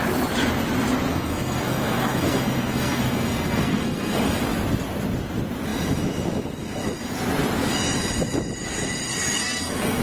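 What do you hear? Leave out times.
A BNSF double-stack intermodal freight train's well cars rolling past with a steady rumble and clatter.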